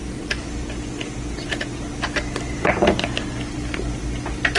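Scattered small clicks and taps of scissors working at a small plastic toy capsule, prying and cutting to free a wig stuck inside, with a louder cluster of clicks about three seconds in.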